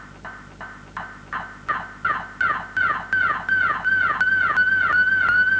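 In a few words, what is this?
scream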